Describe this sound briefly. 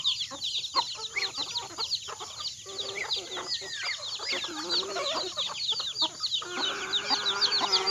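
Feeding flock of chickens with chicks: an unbroken run of rapid, high, falling peeps with clucking beneath.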